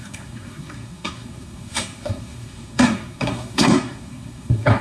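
Glass coffee carafe being set back into a drip coffee maker: a series of sharp clicks and knocks of glass and plastic, the loudest about three and four seconds in.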